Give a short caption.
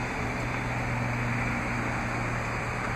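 Steady hum of the Jeep Cherokee's 3.2-liter Pentastar V6 idling after a remote start, with a low even drone.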